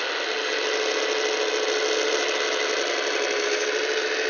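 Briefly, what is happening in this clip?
Hydraulic pump of a Wedico 1:14.5 scale RC CAT 345D excavator whining steadily as the model digs.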